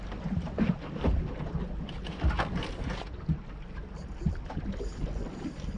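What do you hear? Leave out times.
Wind buffeting the microphone and water slapping against the hull of a small aluminium boat, with uneven knocks and thumps.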